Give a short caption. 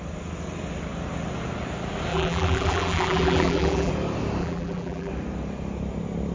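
Diesel locomotive's engine running as it hauls a freight train past at a crawl.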